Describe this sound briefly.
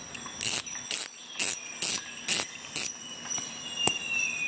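Small metal tool parts, a hex bit and socket adapter, clicking sharply as they are handled and fitted together.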